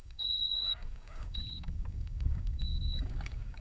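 Low, rumbling wind noise buffeting the microphone, with three short, high, steady beeps about a second apart.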